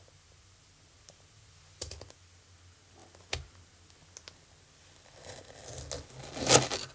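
Kitchen knife slicing a no-bake cheesecake: a few light clicks, then a crackling scrape that is loudest about seven seconds in, as the blade cuts through the graham-crumb base and meets the plate.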